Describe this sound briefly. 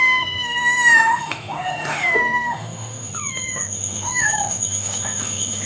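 Several hungry kittens meowing over one another, a steady stream of short, high calls as they beg for food.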